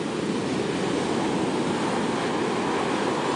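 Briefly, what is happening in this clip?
Big surf breaking and washing up a sandy beach.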